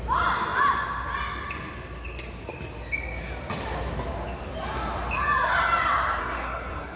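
Athletic shoes squeaking on a badminton court's mat during a rally. There are short high squeals throughout, with two longer rising bursts, one near the start and one about four and a half to five and a half seconds in, and a single sharp tap a little over two and a half seconds in.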